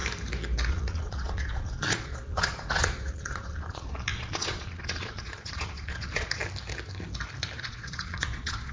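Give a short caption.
Himalayan marmot biting and chewing a raw carrot.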